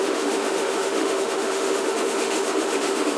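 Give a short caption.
Oil pastel rubbed back and forth across paper, a faint, continuous scratchy rubbing, over a steady low hum.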